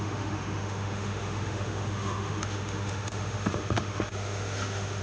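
A steady low mechanical hum that does not change, with a quick cluster of three or four sharp knocks about three and a half seconds in.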